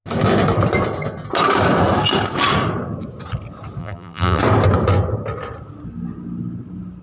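Rusty iron gate being pushed open and shut, metal scraping and rattling in three long bursts, the loudest about two seconds in and the last about four and a half seconds in.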